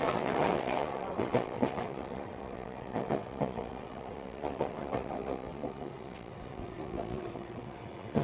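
Onboard running sound of a Tokyu 3000 series electric train: steady wheel-and-rail rumble with irregular clicks over rail joints. The rumble fades and a faint motor whine falls in pitch, as when the train slows.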